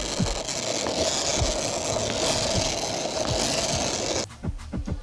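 Skateboard wheels rolling on asphalt, a steady gritty scraping rumble with a few low knocks near the start. It cuts off suddenly about four and a half seconds in, leaving a quieter stretch with a few faint clicks.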